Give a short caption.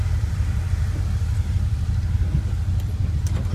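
Car heard from inside the cabin, driving slowly along a rough dirt road: a steady low rumble of engine and tyres that swells now and then, with occasional knocks and rattles from the bumps.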